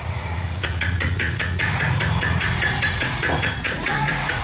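A fast, uneven run of sharp clicks, about five a second, starting about a second in, over a steady low hum.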